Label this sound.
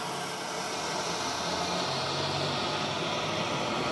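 train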